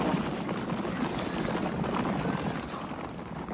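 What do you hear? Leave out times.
Horses galloping in a group.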